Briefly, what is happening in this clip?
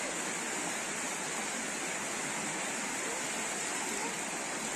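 Fast river rushing over shallow rapids.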